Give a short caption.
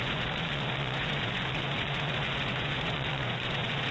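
Light single-engine airplane's piston engine and propeller droning steadily in cruise flight, a constant low hum under a rush of air, heard from a camera mounted outside under the wing.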